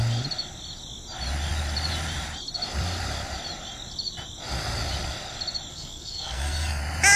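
Outdoor ambience track: a steady noisy bed with small repeated high chirps and a low hum that comes and goes. Near the end come two short, wavering pitched calls.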